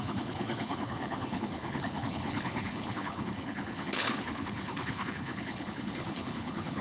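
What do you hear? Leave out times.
LNER K4 three-cylinder steam locomotive No. 61994 hauling its coaches away, a steady low rumble that slowly fades as the train recedes. A few sharp clicks cut through it.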